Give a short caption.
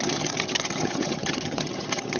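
Open wood fire of twigs and conifer branches burning briskly: dense, irregular crackling and popping over a steady rush of flame.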